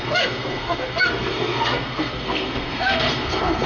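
Two-week-old White Shepherd puppies squealing and whining: about five short, high-pitched cries that rise and fall in pitch, the loudest about a second in.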